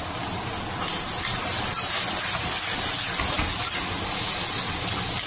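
Diced chicken sizzling in a hot wok as it is stir-fried, a metal spatula scraping and tapping against the wok. The sizzle grows louder about a second in.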